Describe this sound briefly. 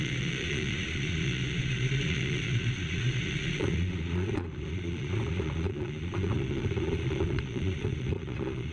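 7ECA Citabria's four-cylinder Lycoming engine throttled back on short final, its pitch falling under a rush of wind.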